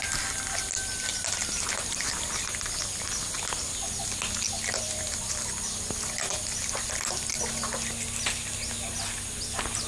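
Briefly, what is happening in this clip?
Cats crunching dry kibble, with sharp, irregular crunches as they chew.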